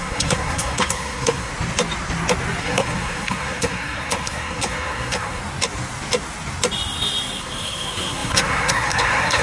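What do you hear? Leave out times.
A steady low engine rumble from a running vehicle.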